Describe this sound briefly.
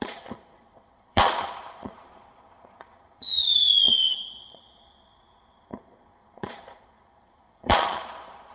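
Small seven-shot consumer aerial firework cake firing.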